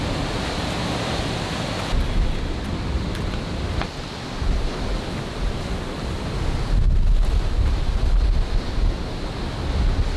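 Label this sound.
wind noise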